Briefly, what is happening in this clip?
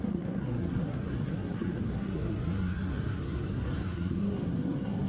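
Supermoto motorcycle engine running steadily close to the microphone as the bike rides along.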